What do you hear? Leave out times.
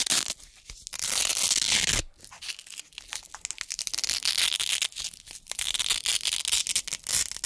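Velcro (hook-and-loop) strips being ripped apart over and over close to the microphone.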